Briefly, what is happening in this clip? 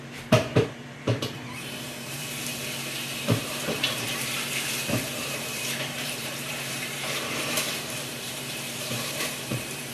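Kitchen tap running steadily, filling a pot with water.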